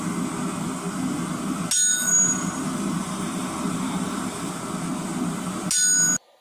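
Two hammer blows about four seconds apart on a hand-held chisel driving a seam into a red-hot square bar on an anvil, each strike ringing high and metallic. A loud steady low noise runs under them and cuts off suddenly near the end.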